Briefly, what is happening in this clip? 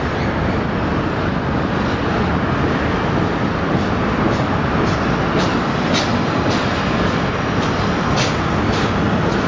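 Container freight train's cars rolling across a steel truss railroad bridge: a steady loud rumble and clatter of wheels on the rails.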